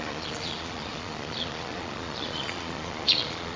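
Birds chirping outdoors: several short, high chirps at irregular intervals over a steady low background noise.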